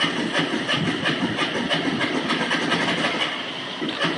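Loose sheet-metal blades on a BAC cooling tower's centrifugal blower wheel clacking in a rapid, regular rhythm, about four or five clacks a second, as they are worked up and down by hand. The clacking is the sign of blades that have come loose and have play in the wheel.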